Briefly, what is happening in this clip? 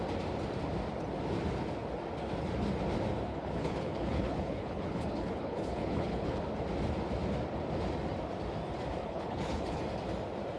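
Vintage IND R1-9 subway car running through a tunnel, heard from inside the car: a steady, loud noise of wheels and running gear with a faint, even hum beneath it.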